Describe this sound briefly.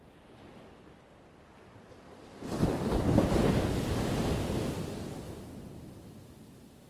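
Ocean surf, waves breaking and washing on a shore in surges.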